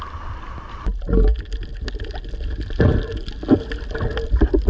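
Sea water washing around an action camera at the surface, then about a second in the camera goes under and the sound turns muffled: a low underwater rumble with gurgling and small clicks and knocks from water moving against the housing.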